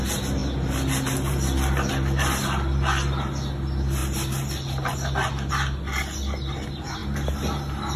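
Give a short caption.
Knife slicing a tortilla-wrapped roll on a plastic cutting board.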